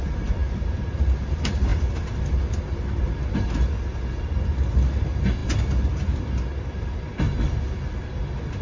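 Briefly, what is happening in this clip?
Passenger train carriage running, heard from inside the compartment: a steady low rumble with frequent irregular clicks and knocks.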